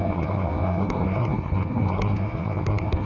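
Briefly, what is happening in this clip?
Street traffic noise and a steady low rumble while moving along a wet city street, with muffled voices in places.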